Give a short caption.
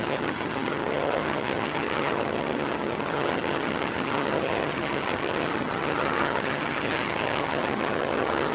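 Railway tank cars rolling past at close range: a steady rumble and clatter of steel wheels on rail.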